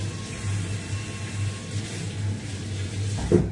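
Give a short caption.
A steady hiss of kitchen noise.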